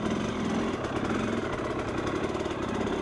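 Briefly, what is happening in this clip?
Trail motorcycle engine revving up and down under load while climbing a rough dirt track, its pitch rising and falling with the throttle.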